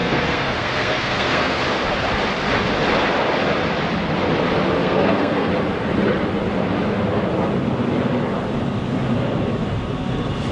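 Jet engine noise from a formation of nine CT-114 Tutor jets, each with a single small turbojet, passing overhead: a steady rushing sound that is loudest between about one and five seconds in, then eases slightly.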